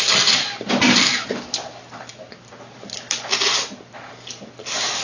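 Close-up sucking and slurping of meat and juice out of cooked lobster legs: several hissing sucks, with a sharp click about three seconds in.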